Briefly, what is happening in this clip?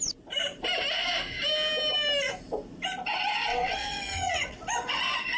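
Birdsong.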